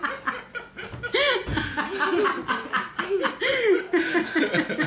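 Laughter: a long run of short, quick chuckles.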